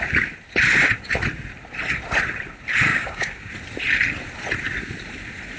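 Völkl skis scraping and carving on firm groomed snow: a hissing scrape that swells with each turn, several times, the strongest a little over half a second in.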